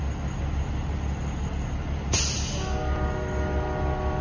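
A steady low rumble, with a short loud hiss about two seconds in, then a horn holding a steady chord for about a second and a half. The horn and the rumble cut off abruptly together near the end.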